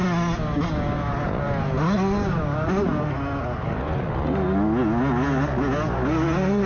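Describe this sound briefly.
Motocross bike engine revving hard, its pitch climbing and dropping over and over with throttle and gear changes.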